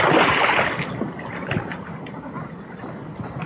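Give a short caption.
Water lapping and sloshing at the edge of a lake, in uneven surges.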